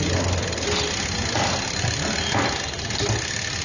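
Rear drivetrain of a Look 795 Blade Disc road bike spinning on a stand: the chain running over the cassette through the Shimano 105 Di2 rear derailleur, with steady ticking. Two sharp clicks come about one and a half and two and a half seconds in.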